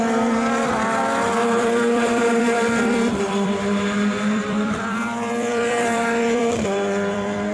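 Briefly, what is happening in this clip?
A BRDC British Formula 3 single-seater's engine at racing speed. The note climbs steeply and drops sharply at each gear change, over and over, with stretches held at a steady pitch between.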